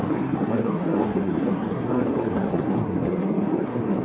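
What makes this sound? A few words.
wind noise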